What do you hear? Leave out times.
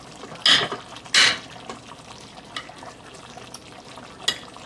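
Fork and spoon clinking and scraping on a dinner plate in sporadic strokes.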